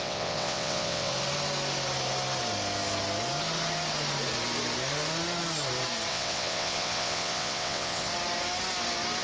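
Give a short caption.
Several two-stroke chainsaws running at once, their pitch rising and falling with the throttle as they cut into wood.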